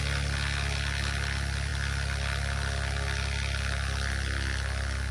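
UL Power engine of a Tarragon light aircraft running steadily on the ground, driving its DUC Cobra constant-speed propeller during a ground test run.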